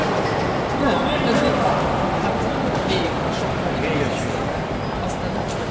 Budapest, Kerepesi út, Hungary - Keleti Railway Station - Interior Acoustics Pt. 03
A soundwalk inside the Keleti Railway Station highlighting the extraordinary architectural acoustics of this massive structure. This recordings were originally taken while waiting for the Budapest --> Belgrade night connection. Recorded using Zoom H2n field recorder using the Mid-Side microhone formation.